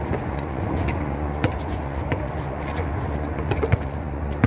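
Basketball bouncing on an outdoor concrete court: about half a dozen sharp thuds at irregular intervals, the loudest near the end, over a steady low rumble.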